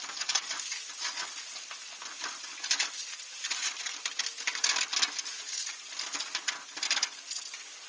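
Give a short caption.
Masking film and tape being peeled off a corrugated steel garage door, crackling and rustling irregularly.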